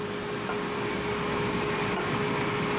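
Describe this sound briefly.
CNC machining centre running while boring holes in steel BMX crank arms.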